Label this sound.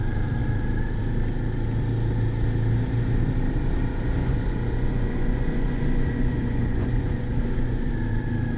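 motorcycle engine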